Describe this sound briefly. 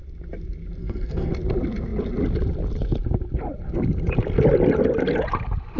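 Muffled underwater noise picked up through a camera housing on a speargun: a low rumbling rush of water, broken by frequent sharp clicks and knocks.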